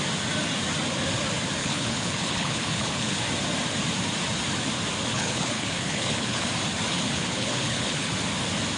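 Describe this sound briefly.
Steady, loud rush of whitewater cascading over rocks and churning around the people standing in it.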